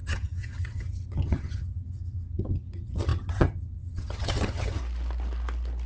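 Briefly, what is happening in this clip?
Handling of cosmetic packaging: small paperboard lipstick boxes tapped and set down.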